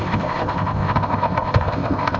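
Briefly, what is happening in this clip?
In-car sound of a touring race car's engine under full throttle, pulling up through the gears along a straight.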